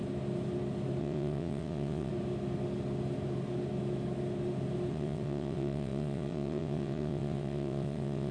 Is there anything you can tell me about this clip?
Standby hum of a vending machine